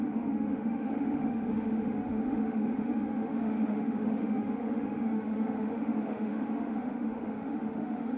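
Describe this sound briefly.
Fukuoka City Subway Nanakuma Line train coming into an underground station, loudest early on and fading as it slows to a stop beside the platform.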